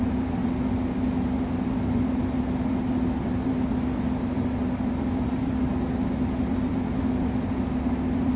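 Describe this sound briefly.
Steady machinery drone: a constant, unchanging hum over a rushing noise.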